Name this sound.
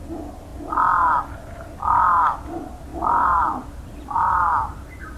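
crow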